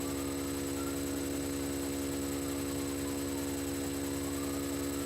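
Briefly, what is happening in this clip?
Steady electrical hum: a low drone with several even overtones and a thin high whine above it, unchanging.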